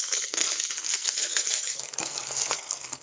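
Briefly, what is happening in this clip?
Thin plastic crinkling and rustling as small bags of diamond-painting drills are handled and packed away, a continuous crackle of many tiny clicks.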